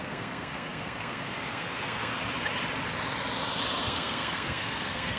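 A car passing close on a wet road, its tyre hiss swelling about one and a half seconds in and fading off near the end.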